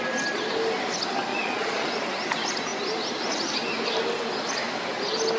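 Chorus of small birds chirping and twittering, with a short lower call repeating about once a second. A single sharp click comes about halfway through.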